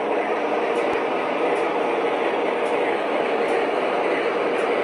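Steady diesel-locomotive rumble from an O gauge model train layout, with a constant hum and a faint tick about once a second.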